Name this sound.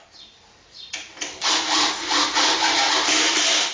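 impact driver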